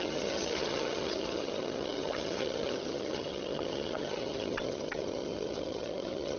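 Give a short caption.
Diced chicken thigh sizzling and frying in a Trangia frying pan, with scattered pops and the light knocks of a wooden spoon stirring and turning the pieces. A steady rushing noise runs underneath.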